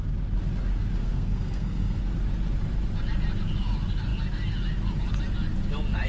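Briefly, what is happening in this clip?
A steady low rumble of idling motor vehicle engines.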